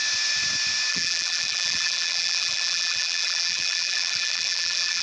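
DC cooling fan on the L-Cheapo Mk7 laser diode engraver head running: a loud, steady whir with a fixed high whine. The fan also blows air assist onto the glass being engraved.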